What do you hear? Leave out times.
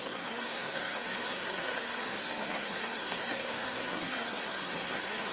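Coal hopper cars of a Union Pacific freight train rolling past on the rails: a steady, loud noise of wheels on track.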